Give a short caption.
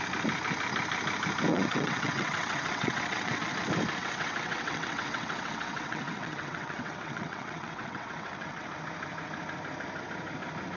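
A Deutz AX 100 tractor's air-cooled diesel engine running as the tractor drives about.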